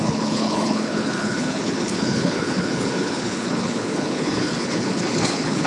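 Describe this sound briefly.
Manyosen MLRV1000 low-floor tram running past at close range.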